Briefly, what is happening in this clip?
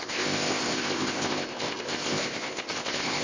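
Wood lathe running with a steady motor hum.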